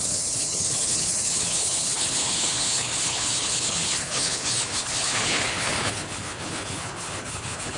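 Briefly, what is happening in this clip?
Steady, rasping hiss from a glass-ceramic cooktop coated with baking soda and foaming cleaner as it is worked.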